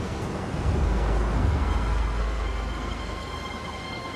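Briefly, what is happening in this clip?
Wind blowing hard over the camera microphone.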